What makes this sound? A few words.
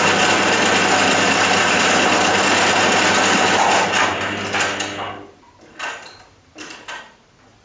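sewing machine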